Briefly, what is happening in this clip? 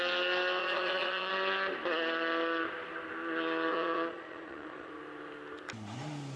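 Citroën Saxo rally car's four-cylinder engine driven hard at high revs. Its pitch climbs and drops back at each upshift.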